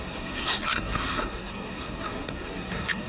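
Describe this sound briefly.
Kittens playing on a concrete floor among wire cages.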